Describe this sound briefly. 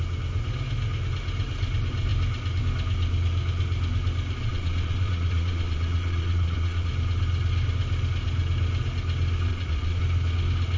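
Engine idling steadily.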